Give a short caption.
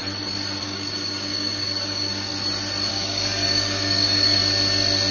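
2004 Haas Mini Mill spindle running free at about 5,000 rpm: a steady whine made of several pitches.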